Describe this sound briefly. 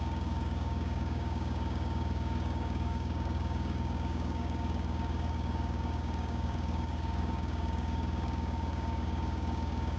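Hotpoint NSWR843C front-loading washing machine spinning at a constant speed: a steady low hum with a steady whine above it.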